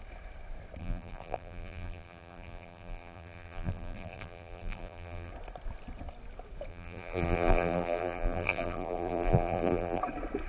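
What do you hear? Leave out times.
Muffled underwater sound of water moving around the camera.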